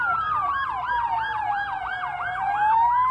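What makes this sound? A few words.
police siren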